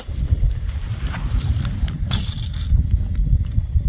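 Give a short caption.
Wind buffeting the microphone as a steady, uneven low rumble.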